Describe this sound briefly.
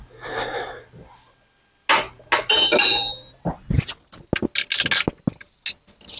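Irregular small metal clicks and clinks of tools being handled as a dial test indicator is taken out of a milling machine's spindle and put away among metal tooling.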